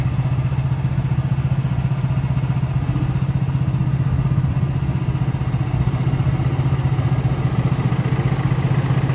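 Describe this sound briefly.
Farm tractor engine idling steadily.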